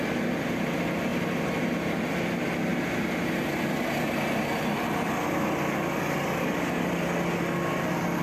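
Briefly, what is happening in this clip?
Mobile crane's diesel engine running steadily.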